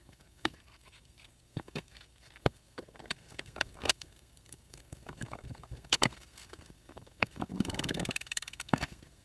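Metal parts of a Taig mini-lathe's aluminium cross slide and compound slide being handled, slid and set down: scattered sharp clicks and knocks, with a dense rapid rattle lasting about a second near the end.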